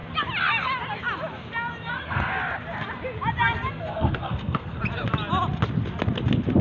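Basketball players shouting to one another, with a ball bouncing and running footsteps on the court surface that get louder in the second half as play comes closer.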